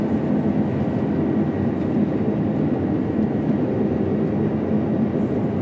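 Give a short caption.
Steady drone of a 473-hp John Deere S780 combine working in wheat, heard inside the cab: the engine, threshing system and HD40R draper header running together. The machine runs at an even load throughout.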